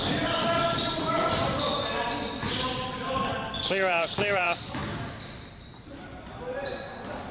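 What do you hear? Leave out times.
Basketball game in a gym: a ball bouncing on the hardwood court among players' indistinct voices, echoing in the large hall.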